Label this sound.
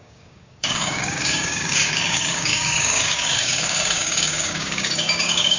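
power tool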